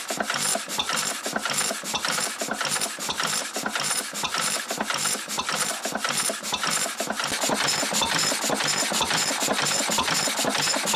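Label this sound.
stationary engine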